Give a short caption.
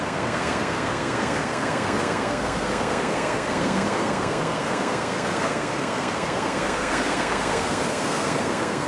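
Heavy typhoon swell breaking and washing toward shore: a loud, steady rush of surf.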